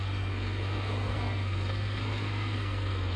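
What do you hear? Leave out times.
Side-by-side utility vehicle's engine running as it is driven along a trail, heard close from a camera mounted on the vehicle: a steady low drone that shifts in pitch a couple of times.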